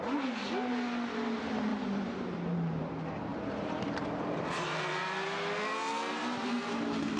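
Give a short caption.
Historic Formula 1 cars' racing engines at high revs as cars pass one after another. Each engine climbs in pitch and drops back at every upshift, with several engines overlapping at times.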